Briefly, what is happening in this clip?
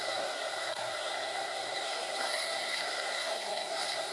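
Handheld electric heat gun running steadily, its fan noise and motor whine holding an even pitch. It is heating solder-seal wire connectors so the solder melts and the sleeves shrink.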